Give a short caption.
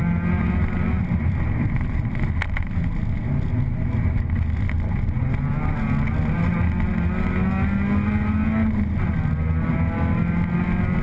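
Opel Astra GSi's engine heard from inside the cabin, driven hard: its pitch climbs repeatedly and drops back between pulls, over a steady rushing noise.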